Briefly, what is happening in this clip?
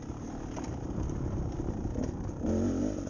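Beta Xtrainer two-stroke trail bike engine running as it is ridden.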